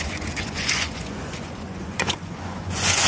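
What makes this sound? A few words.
leaves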